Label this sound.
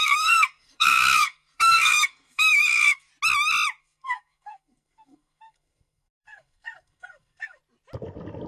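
animal call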